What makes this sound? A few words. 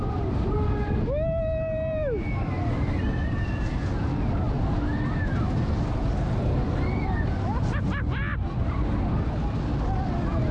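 fairground ride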